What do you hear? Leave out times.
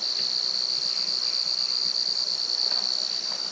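Steady, high-pitched insect chorus: an even, unbroken trill that holds one pitch.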